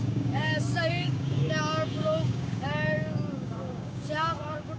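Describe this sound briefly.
A boy's voice, loud and close, over a steady low rumble of a vehicle engine running nearby.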